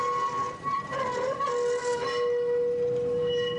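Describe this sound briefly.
1936 Ruston narrow-gauge diesel locomotive running as it approaches.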